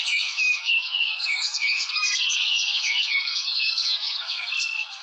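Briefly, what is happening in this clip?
Many birds chirping and trilling at once in a busy, continuous chorus. The chorus is all high-pitched, with nothing low underneath.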